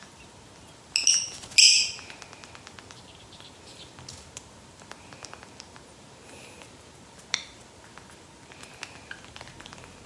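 Pet lovebirds, a rosy-faced and a Fischer's, giving sharp, high chirps: two loud ones just after a second in, a single short one later, with faint light ticks in between.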